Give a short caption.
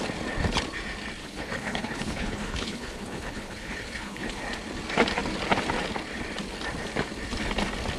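Mountain bike riding downhill on a muddy, slick trail: a continuous rumble of tyres on dirt, with frequent knocks and rattles from the bike as it goes over bumps.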